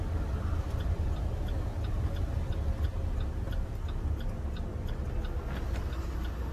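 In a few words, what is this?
truck engine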